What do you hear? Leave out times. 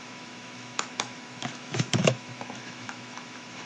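Scattered sharp clicks of a computer keyboard and mouse.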